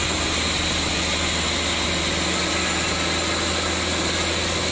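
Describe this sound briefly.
Heavy engine of a military amphibious truck running steadily with a deep drone, heard from aboard as it drives through floodwater.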